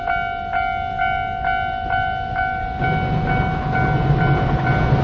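Railway level-crossing warning bell dinging steadily about twice a second. About two and a half seconds in, the low rumble of an approaching freight train comes in and grows under it.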